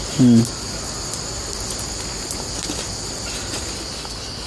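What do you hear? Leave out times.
Steady high-pitched insect chirring, with a few light clicks of a spoon scraping spice paste out of a terracotta bowl into a clay cooking pot.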